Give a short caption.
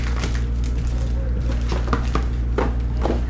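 Foil trading-card packs and a cardboard hobby box being handled: scattered light rustles and taps over a steady low hum.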